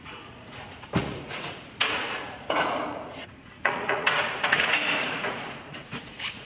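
Ribbed steel wall panel being lifted and pressed into place against the wall, its sheet metal flexing and banging in several sudden bangs, about a second apart, each fading off in a rattle.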